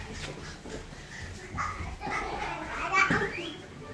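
A toddler vocalizing while playing: a few short wordless cries and calls, with a rising squeal near the end.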